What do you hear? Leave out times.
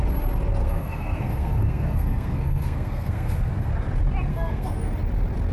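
Outdoor night-market crowd ambience: indistinct chatter of shoppers over a steady low rumble.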